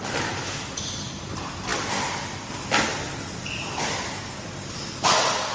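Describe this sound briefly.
Squash rally.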